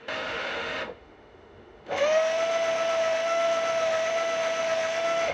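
Electric truck-camper jack motor running: a short buzz, then after a pause a longer steady whine that rises slightly as it starts and cuts off near the end.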